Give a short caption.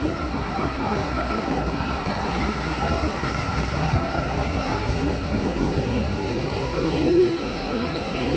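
Keikyu 1500 series electric train running, its Mitsubishi IGBT inverter and traction motors giving several whining tones that slowly rise and fall over the steady rumble of wheels on rail.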